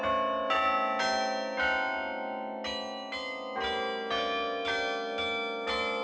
Beffroi de Bergues - Département du Nord
Maître carillonneur : Mr Jacques Martel
Hauts-de-France, France métropolitaine, France, 13 June 2020